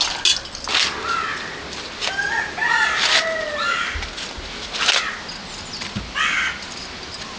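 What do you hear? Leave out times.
A rooster crowing.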